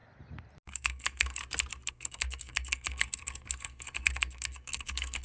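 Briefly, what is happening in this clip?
A dense run of fast, irregular clicks over a steady low hum.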